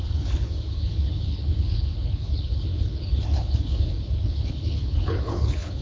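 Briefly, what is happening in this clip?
Outdoor ambience.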